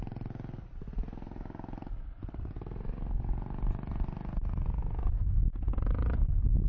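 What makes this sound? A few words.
RC car engine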